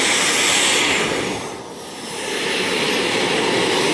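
Miniature turbine engine of a radio-controlled Super Scorpion model jet running at high power, a loud hiss with a thin high whine, as the jet rolls on the grass. The sound dips briefly about halfway through, then comes back up.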